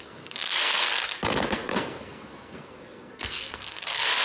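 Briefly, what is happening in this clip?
Aerial fireworks display.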